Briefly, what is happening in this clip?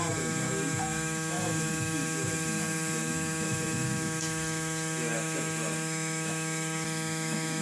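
Xion rotary tattoo pen running steadily with a constant electric hum as its needle lines skin.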